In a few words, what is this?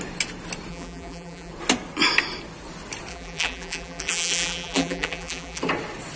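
ratchet wrench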